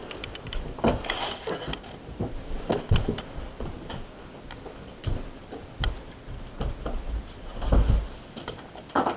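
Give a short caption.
Scattered rustling, knocks and light clicks of a person throwing off a blanket, moving across the floor and handling a small plastic nightlight at a wall outlet, with a few dull thumps.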